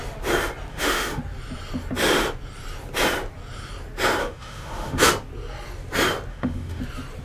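A man blowing short puffs of breath onto a statue piece to clean it, about eight gusts roughly a second apart.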